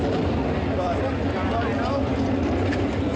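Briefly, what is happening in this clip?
Indistinct voices chattering over a steady low engine hum.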